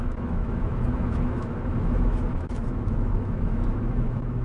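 Mk7 Ford Fiesta ST's 1.6 EcoBoost turbocharged four-cylinder engine running steadily on the move through a Milltek non-resonated exhaust, with road noise, heard from inside the cabin.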